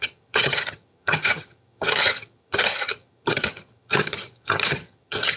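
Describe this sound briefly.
Metal spoon crushing Blue Heat Takis and Flamin' Hot Cheeto Puffs in a bowl.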